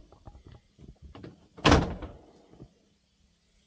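Double doors of a plastic resin storage shed being opened: a few light clicks and rattles, then one loud thud about two seconds in as a door swings open.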